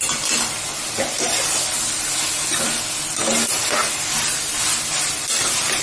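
A steel spoon stirring marinated chicken with onions and tomatoes in a metal pan, scraping and knocking against the pan at irregular moments. Underneath, a steady sizzle of the masala frying on the heat.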